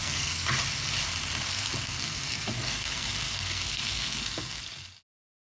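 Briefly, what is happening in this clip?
Chopped leeks sizzling in butter and oil in a wide frying pan as they soften, stirred with a wooden spoon that knocks lightly against the pan a few times.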